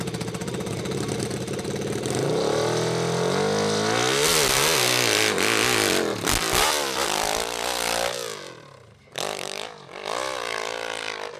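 Open-class hill climb motorcycle engine running at steady revs, then opening up about three and a half seconds in, its revs surging up and down for several seconds with a clatter partway through. The engine then drops away to quieter, separate bursts of throttle near the end.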